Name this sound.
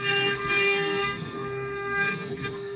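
CNC router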